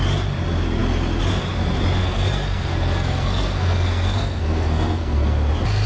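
Boat engine running steadily, then speeding up about five and a half seconds in, its low hum and a thin high whine both rising in pitch.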